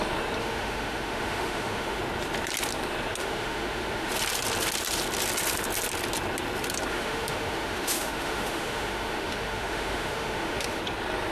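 Steady hiss of a small canister gas camping stove burner. Over it a plastic wrapper crinkles in short spurts, busiest from about four to six seconds in, with a few single clicks after.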